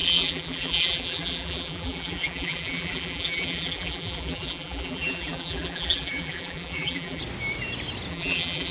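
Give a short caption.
A steady high-pitched insect drone, with many short bird chirps and calls over it.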